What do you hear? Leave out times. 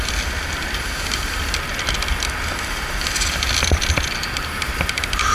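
Steady wind rumble and rubbing noise on a body-mounted action camera during a rappel down a building.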